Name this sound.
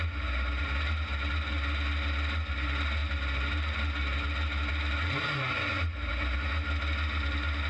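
buggy engine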